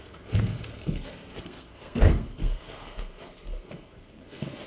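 Handling noise of a nylon parachute canopy and its suspension lines being gathered by hand: soft irregular rustles and bumps, with one louder thump a little over two seconds in.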